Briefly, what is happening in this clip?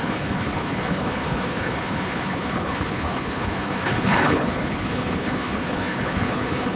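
Horizontal hydraulic baler's power unit running with a steady hum.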